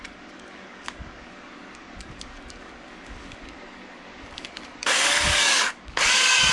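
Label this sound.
cordless drill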